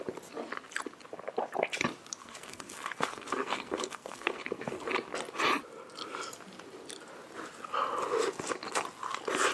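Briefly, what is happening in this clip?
Close-miked eating: a man biting and chewing cheeseburgers and cheese-covered fries, with many quick wet mouth clicks between bites.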